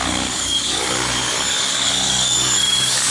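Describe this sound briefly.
700-size radio-controlled helicopter flying, its rotors running with a steady high whine. The rotor sound swells and dips as it manoeuvres.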